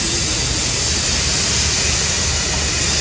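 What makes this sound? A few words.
ambient noise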